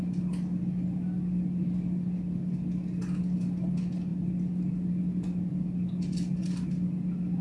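A steady low hum, with faint light clicks now and then from fingertips tapping a phone screen.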